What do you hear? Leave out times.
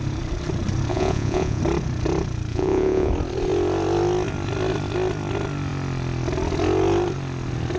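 Small single-cylinder pit bike engine being ridden.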